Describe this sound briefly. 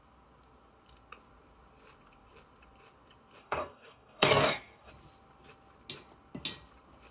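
Utensils clinking and scraping against a salad bowl.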